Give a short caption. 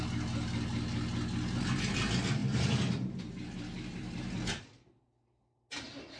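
Old truck's engine running and being revved while it is put through the gears, checked for a knock that the owners fear is a broken connecting rod.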